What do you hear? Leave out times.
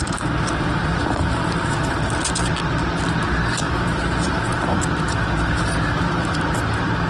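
Small brake-caliper parts being handled in gloved hands at a workbench: a few light, scattered clicks and rustles over a steady low background hum.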